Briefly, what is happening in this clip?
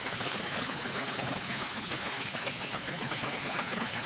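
Mine-train roller coaster running on its steel track: a steady, dense rattle and clatter of the cars and wheels, heard from aboard the train.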